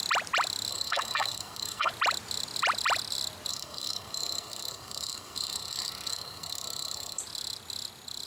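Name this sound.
crickets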